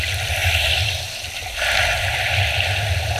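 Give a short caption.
Shallow sea recorded from underwater.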